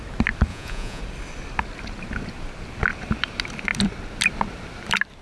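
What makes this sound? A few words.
water splashing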